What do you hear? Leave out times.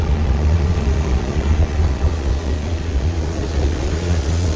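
Intermodal freight train passing close by: a steady low diesel engine drone under the rumble and hiss of wheels on the rails.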